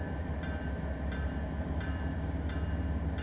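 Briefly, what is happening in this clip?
Freight train passing.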